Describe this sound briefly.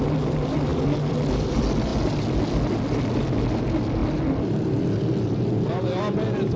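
Racing hydroplanes' V8 inboard engines running flat out together in a steady drone.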